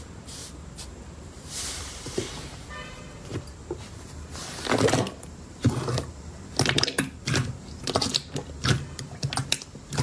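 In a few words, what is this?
slime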